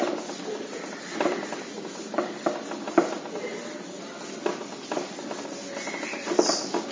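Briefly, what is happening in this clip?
Whiteboard being wiped clean: repeated rubbing strokes across the board, with a few sharper knocks.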